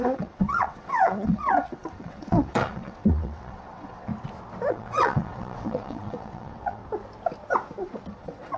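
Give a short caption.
A litter of two-week-old puppies whimpering and squealing, many short, high, wavering calls overlapping one another.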